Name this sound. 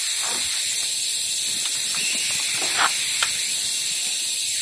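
tire valve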